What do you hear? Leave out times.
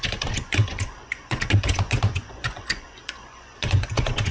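Typing on a computer keyboard: quick bursts of keystroke clicks.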